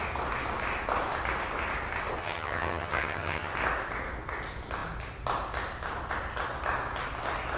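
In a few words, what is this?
audience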